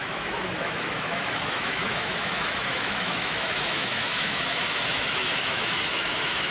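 Steady background din of a large, crowded exhibition hall, growing a little louder midway.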